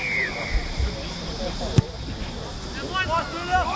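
A referee's whistle blast that fades out in the first half second, then one sharp thud about two seconds in: a boot kicking the rugby league ball off the tee at kick-off. Voices are heard behind it.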